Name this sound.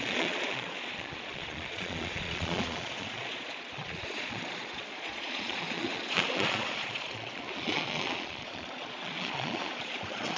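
water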